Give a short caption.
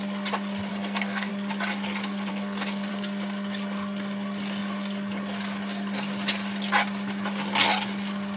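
Omega slow juicer's motor humming steadily while apple pieces are pushed into the feed chute, with scattered cracks and crunches as the auger crushes them.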